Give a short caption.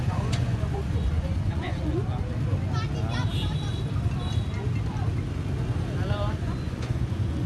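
Steady low rumble of outdoor street-market background noise, with faint scattered voices.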